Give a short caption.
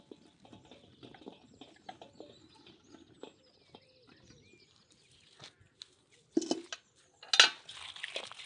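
Cooking handling sounds of utensils and cookware: a run of small clicks and rustles.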